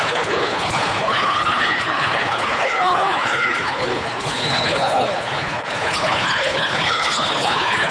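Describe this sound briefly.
Din of a large indoor volleyball hall: volleyballs thudding on the courts amid steady overlapping chatter and players' shouts. A few brief high-pitched tones ring out now and then.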